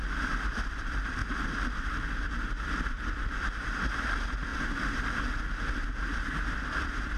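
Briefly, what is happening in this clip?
Steady rushing wind and road noise on a microphone carried along on a moving bicycle, loud and unbroken.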